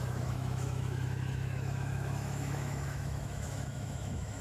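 Small motor scooter's engine running close by as it passes on the road and pulls away, a steady low hum with road noise.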